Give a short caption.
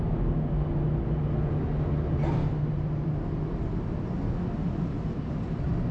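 Kyoto Randen (Keifuku Electric Railway) tram: first the low rumble of the car running, heard inside the cabin.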